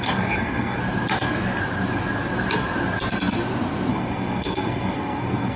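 Computer mouse button clicks: a single click, then a double-click, another click, a quick run of four clicks, and a final double-click, faint over a low steady room hum.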